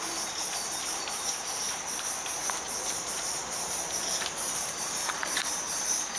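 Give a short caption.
Gauge 1 live-steam model of a BR Standard Class 4MT tank locomotive running with a light freight train: rapid soft exhaust beats and steam hiss, growing louder as it comes closer, with a few light clicks from the wheels on the track.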